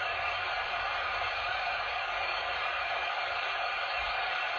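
Steady receiver hiss from a Beta 2100 CB radio's speaker on an empty channel: no station is answering the call.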